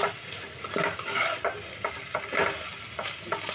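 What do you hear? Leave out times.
A spatula stirring and scraping spiny gourd slices and grated coconut around a nonstick frying pan, irregular scrapes and taps over a steady sizzle of frying.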